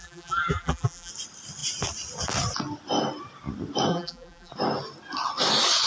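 A hand mixing rice and egg curry on a steel plate: a few sharp clicks against the metal, then a run of short wet mixing noises that grow louder near the end.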